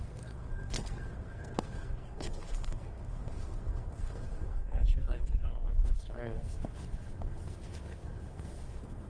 East Village, Calgary, AB, Canada - What's the story?
“This is my Village” explores narratives associated with sites and processes of uneven spatial development in the East Village and environs. The recorded conversations consider the historical and future potential of the site, in relation to the larger development of the East Village in the city.